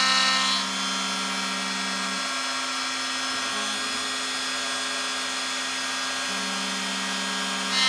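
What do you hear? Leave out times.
Shapeoko 3 CNC router with its spindle at 16,000 rpm and an end mill cutting aluminum, a loud high whine over a steady hum.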